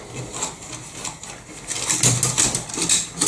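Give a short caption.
Plastic model-kit sprues being handled.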